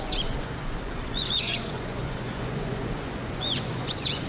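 Songbird calls: short, high, arched chirps in four quick groups, over a steady low background rumble.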